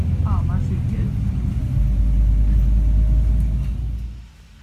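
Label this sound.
bus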